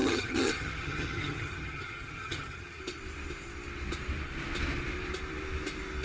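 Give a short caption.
Honda TRX250R quad's two-stroke single-cylinder engine being ridden hard along a dirt trail, its pitch rising and falling as the throttle opens and closes.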